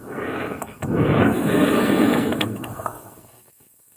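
A man breathing close to the microphone: a couple of long, noisy breaths that swell and fade out before the end, with a few sharp mouse clicks.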